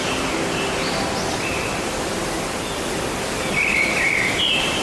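Outdoor ambience: a steady hiss with small birds chirping, a couple of short chirps about a second in and a quick run of chirps near the end.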